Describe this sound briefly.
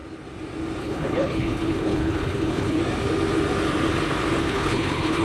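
Parked coach buses idling.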